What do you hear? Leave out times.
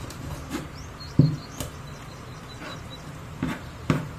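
Kitchen knife cutting raw chicken on a plastic cutting board: about five sharp knocks as the blade strikes the board.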